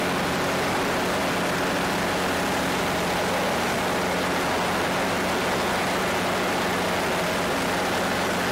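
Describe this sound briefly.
Light sport aircraft (ultralight trike) engine and propeller running steadily close by, loud and unchanging, with a steady hum.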